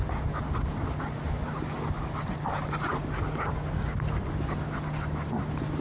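A Goldendoodle and a Bernese Mountain Dog puppy play-wrestling, panting in short, irregular breaths as they mouth at each other. A single sharp click about three and a half seconds in.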